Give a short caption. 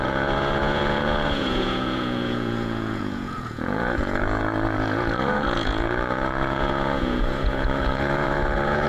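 Pit bike's single-cylinder engine heard onboard while racing, its pitch climbing hard and dropping away again and again as the throttle is opened and closed.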